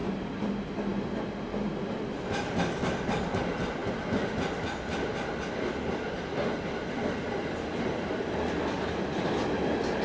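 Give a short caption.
Train moving through a railway junction: wheels rolling with a run of sharp clicks over the rails.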